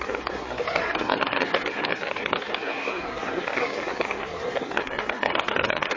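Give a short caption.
Fireworks display: a dense, continuous crackling of many small bursts.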